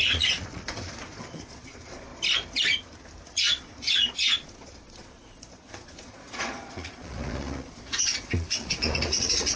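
Budgerigars chirping and fluttering: a few short sharp calls spaced a second or two apart, then a quick run of chirps over the last few seconds.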